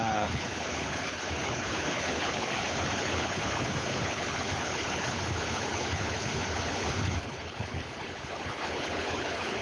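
Heavy rain pouring down onto a paved street, a steady hiss of falling water that turns a little duller about seven seconds in.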